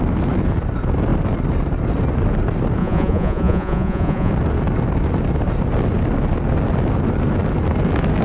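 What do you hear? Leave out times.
Steady low rumble of a Peugeot car on the move, engine and tyre noise mixed with wind buffeting the microphone.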